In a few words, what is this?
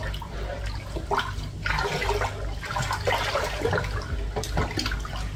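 water tap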